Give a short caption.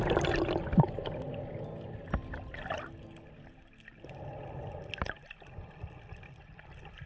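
Underwater sound through an action-camera housing.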